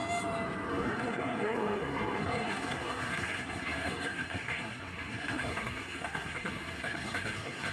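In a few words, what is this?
freight train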